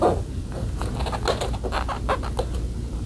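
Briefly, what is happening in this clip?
Light handling sounds of adhesive tape being peeled and pressed onto a TV panel's ribbon-cable connector: scattered small clicks, rustles and short tearing sounds.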